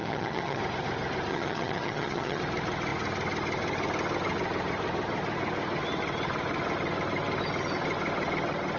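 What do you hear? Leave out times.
Tractor engine running steadily at idle throughout.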